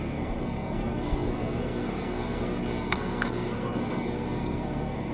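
Steady hum of outdoor heat pump units running: a neighbouring unit's compressor and fan drown out the frosted Carrier heat pump as it goes through its defrost cycle. A couple of faint ticks a little past two and a half seconds in.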